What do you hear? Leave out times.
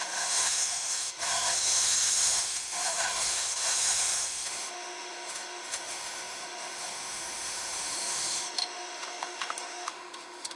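Wood lathe running with a steady hum while a turning tool cuts a spinning wood blank, a scraping hiss of shavings coming in spells.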